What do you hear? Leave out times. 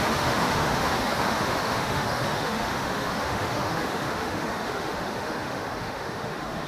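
Wind rushing over a keychain camera mounted on an RC plane in flight, a steady roar of airflow.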